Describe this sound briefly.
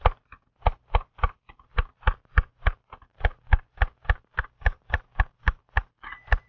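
Manual typewriter keys struck one at a time in an even rhythm.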